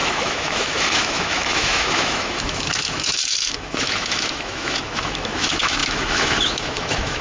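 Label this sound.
tent fabric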